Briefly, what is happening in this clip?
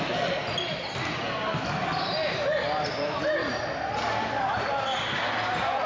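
Indoor basketball gym ambience: indistinct chatter of players and basketballs bouncing on a hardwood court, all echoing in a large hall.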